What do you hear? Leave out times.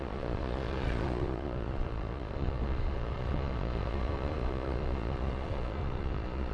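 Road traffic noise heard from a scooter riding through town: a steady rumble of engine and road noise.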